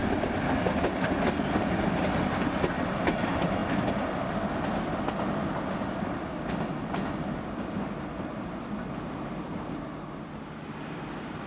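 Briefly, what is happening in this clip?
Freight train rolling past on the tracks, its wheels knocking over the rail joints with a clickety-clack.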